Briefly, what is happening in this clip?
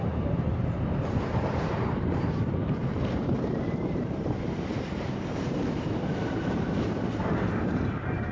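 Expedition Everest steel roller coaster train rolling along its track, its wheels rumbling steadily with some high wheel squeal on the curves.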